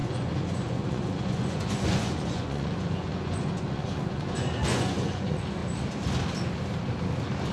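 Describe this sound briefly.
Mercedes-Benz OM904LA four-cylinder turbodiesel of a MAZ 206 city bus running under way, heard from inside the passenger cabin.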